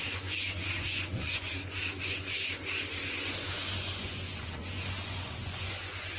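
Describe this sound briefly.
Rubber-gloved hand scrubbing a sanded RV wall panel with TSP cleaning solution.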